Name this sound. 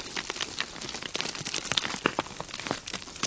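scree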